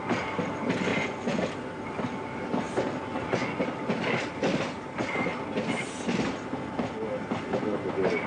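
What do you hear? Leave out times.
Yauza metro train (81-720/721) running on surface track.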